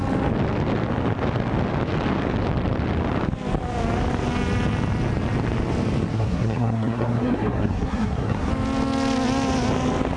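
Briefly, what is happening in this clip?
Drone's motors and propellers whining steadily, the pitch wavering up and down as the motors change speed, with wind buffeting the microphone.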